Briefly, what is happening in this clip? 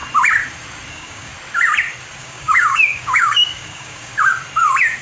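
Hooded pitohui singing.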